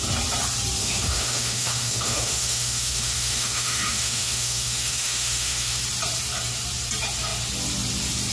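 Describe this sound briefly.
Flour-dredged pork chops frying in oil and butter in a skillet on medium-high heat: a steady sizzle. Metal tongs turning the chops give a few sharp clicks.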